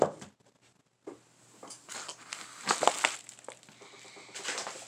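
Plastic DVD cases being handled, crinkling and clicking in short, irregular bursts.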